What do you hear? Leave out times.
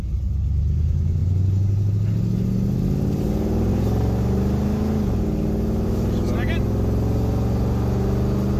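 Ford Torino's engine pulling through its C4 automatic under acceleration, heard from inside the cabin.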